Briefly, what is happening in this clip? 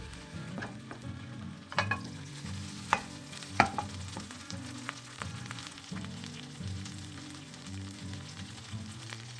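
Food frying in an oiled pan, a steady sizzle, with a few sharp clinks of a utensil against the pan.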